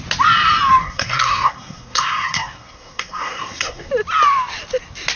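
Sticks and tree branches being whacked and snapped: a string of sharp cracks, about a dozen, with short falling yells between them.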